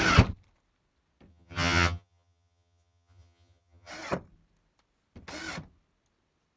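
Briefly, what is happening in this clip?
Cordless drill driving drywall screws through plasterboard into a metal stud.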